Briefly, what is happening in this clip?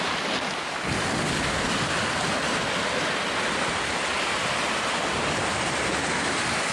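Small Mediterranean waves breaking and washing up a sandy shore.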